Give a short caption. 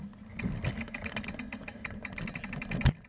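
Mountain bike riding down a dirt trail.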